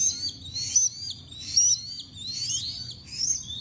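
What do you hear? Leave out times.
Downy hawk chicks calling.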